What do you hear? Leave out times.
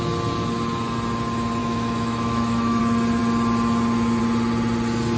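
Hydraulic power unit of a metal baler running: an electric motor driving the hydraulic pump gives a steady hum with several constant tones over a rushing noise.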